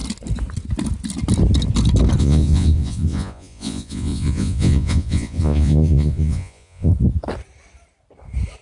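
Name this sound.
footsteps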